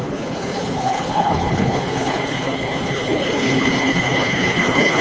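Kaohsiung MRT train approaching an underground station platform, growing steadily louder, with a high steady whine that strengthens as it nears. It is heard from behind the platform screen doors.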